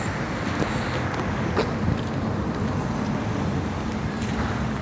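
Steady city traffic noise: a low hum of road vehicles and engines, with a couple of faint clicks early in it.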